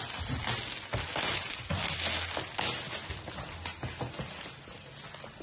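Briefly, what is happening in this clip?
Metallic foil gift wrap crinkling and rustling as it is pulled off and a cardboard gift box is opened, in a run of irregular crackles.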